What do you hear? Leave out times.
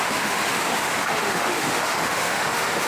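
Heavy hail mixed with rain pelting the ground: a dense, steady hiss, with scattered sharp ticks of individual hailstones striking.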